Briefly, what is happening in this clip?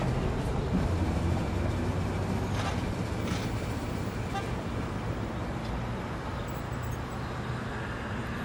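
Road traffic.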